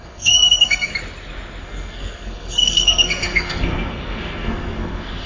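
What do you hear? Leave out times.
Train horn sounding three blasts.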